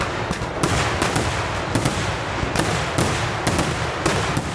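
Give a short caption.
Kerala temple-festival fireworks (vedikkettu) going off in a dense barrage.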